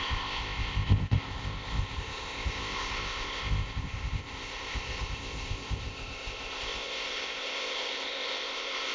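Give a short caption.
Electric blender motor running with a steady whine.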